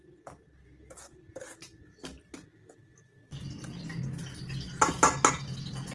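A metal spoon clinking and scraping against a stainless steel bowl while dry flour is mixed in it: a few light taps in the first half, then three sharp, louder clinks in quick succession near the end over a low steady hum.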